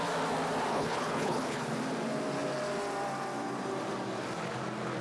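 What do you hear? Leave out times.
A pack of late-model stock cars racing around an oval, their V8 engines running hard. Several engine notes rise and fall and overlap as the cars accelerate and pass.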